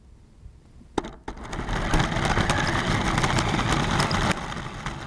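Remote-control car's motor and drivetrain kicking in about a second in with a few clicks, then running loud with many small clicks as the car drives, heard from a camera riding on the car; it eases a little past the four-second mark.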